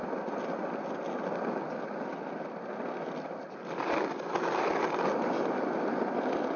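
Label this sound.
skateboard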